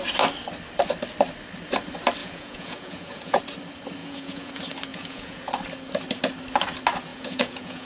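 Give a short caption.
Paintbrush and collage work: small clicks and taps of a brush against a plastic pot of matte medium and the work surface, with paper rustling and scraping as glued pieces are brushed down.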